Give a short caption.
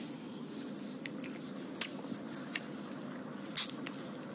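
Close-up kissing: scattered short, wet lip smacks and sucking clicks over a steady low background hum.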